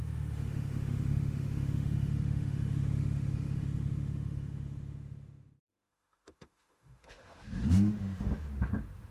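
BMW X4 M40i's 3.0-litre turbocharged straight-six idling steadily through its stock exhaust in Sport+ mode, fading out about five and a half seconds in. After a short silence and a couple of clicks, the engine starts again about seven and a half seconds in, with a quick flare in revs before it settles back to idle.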